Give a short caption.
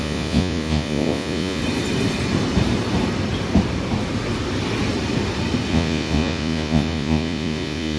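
Trenitalia ETR 700 Frecciargento electric high-speed trainset running in alongside the platform.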